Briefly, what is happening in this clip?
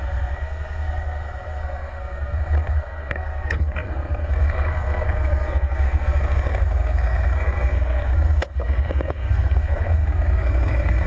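2009 Harley-Davidson Fat Bob's air-cooled Twin Cam 96 V-twin running while the bike is ridden, mixed with wind rushing over the microphone.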